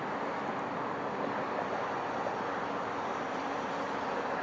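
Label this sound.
background noise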